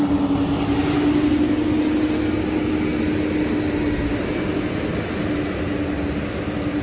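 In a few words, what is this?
garbage truck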